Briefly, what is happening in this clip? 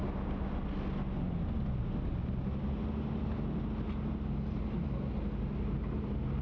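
Car engines revving up and down with stretches of steady revs in between, loud and close throughout.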